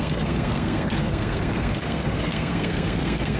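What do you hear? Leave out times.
Steady rain: an even hiss of falling rain, dotted with many sharp little taps of single drops.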